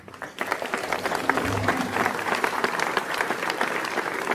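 Audience applauding at the end of a speech, with many hands clapping. The clapping starts about half a second in, swells quickly and then holds steady.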